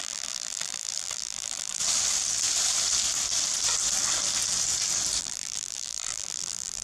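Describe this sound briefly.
Grated potato patties frying in shallow oil in a nonstick pan.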